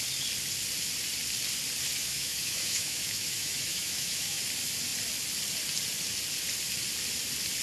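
Steady splashing of a water fountain, an even rushing hiss, with a few faint bird chirps.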